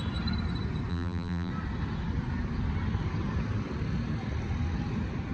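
JCB backhoe loader's diesel engine running steadily as it works in a riverbed, a continuous low rumble.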